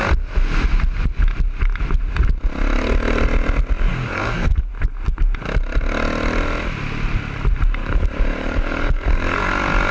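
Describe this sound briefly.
Dirt bike engine revving up and down as it is ridden round a motocross track, with wind buffeting a helmet-mounted microphone and irregular clattering knocks over the rough ground.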